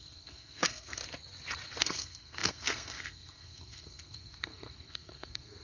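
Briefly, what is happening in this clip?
Water sloshing and splashing as a person wades through a shallow river pool, with irregular wet slaps and knocks on a stone slab as a wet cast net is handled on the rock. A faint steady high whine sits underneath.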